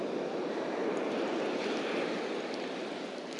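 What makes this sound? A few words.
surf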